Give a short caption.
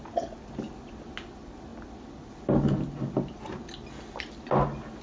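Soda being sipped and swallowed from drinking glasses.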